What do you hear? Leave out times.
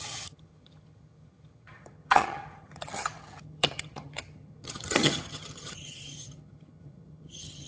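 Home kitchen food-prep noises over a low steady hum.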